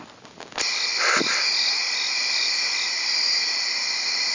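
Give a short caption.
A few clicks.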